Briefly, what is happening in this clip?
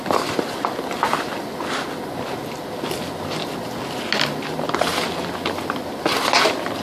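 Hands squeezing and mixing milk-soaked bread in a disposable aluminium foil pan.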